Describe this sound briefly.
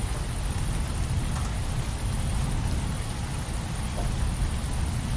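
Steady rain over a continuous low rumble of distant thunder, with crickets chirping in a thin, steady high band.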